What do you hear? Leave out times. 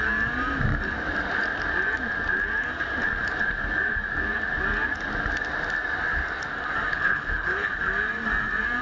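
A vehicle's engine running while it drives along a snowy track, its pitch rising and falling repeatedly over a steady high whine.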